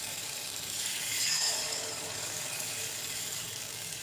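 Rice-flour batter sizzling as it is poured into the hot, oiled hollows of a chitoi pitha mould, a steady hiss that swells about one and a half seconds in.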